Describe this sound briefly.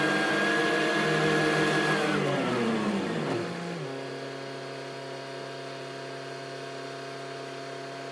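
Backhoe loader's diesel engine running at high revs while travelling.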